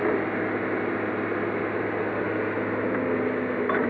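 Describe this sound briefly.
Komatsu crawler excavator's diesel engine running steadily under working load, with hydraulic hum as the boom and bucket move.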